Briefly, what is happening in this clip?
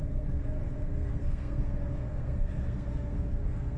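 Scania L94UB single-deck bus from inside the saloon, its nine-litre five-cylinder diesel and drivetrain running over a low road rumble.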